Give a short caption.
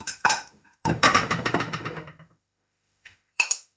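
A metal fork scraping and clinking against a plate and a wooden bowl as chopped seasonings are pushed off the plate. The clicks and scrapes come irregularly.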